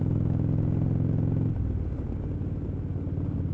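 Indian Roadmaster's Thunder Stroke V-twin engine running under way, with wind rush. About one and a half seconds in, the engine note changes and gets a little quieter.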